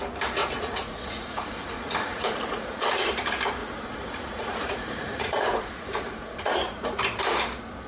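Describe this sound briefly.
Plates and cutlery clinking and clattering, a string of sharp knocks in irregular clusters with short pauses between them.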